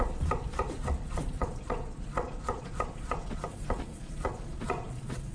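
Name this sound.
knife chopping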